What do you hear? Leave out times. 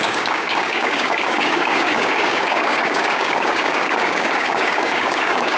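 Audience applauding.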